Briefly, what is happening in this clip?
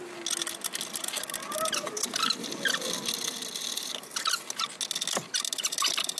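Screwdriver turning the crosshead (Phillips) bolts that fix a hardwood workbench top to its legs: a long irregular run of sharp metal clicks and scrapes as the tip fails to grip in the bolt heads.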